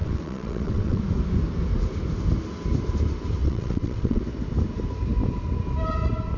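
A train passing close by, with a steady heavy rumble of wheels on the rails. A short horn toot sounds near the end.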